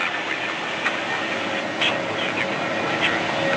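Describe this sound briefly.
Jet airliner engines.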